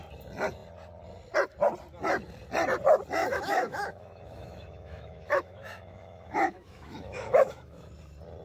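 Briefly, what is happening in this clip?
Large dogs barking.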